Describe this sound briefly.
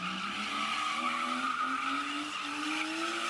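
BMW E36 drift car sliding in circles.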